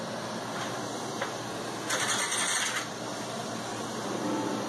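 Steady hiss of a large pressure canner heating on a gas burner as the water inside comes to the boil, just before steam starts venting from the open vent pipe. About two seconds in, a brief louder burst of hiss.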